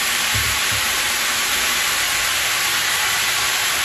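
Vegetable stir-fry sizzling steadily in hot oil in a frying pan, with two soft low knocks about half a second in.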